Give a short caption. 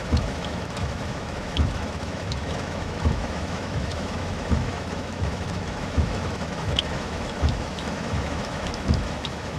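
Heavy rain pattering on a car's windshield and roof.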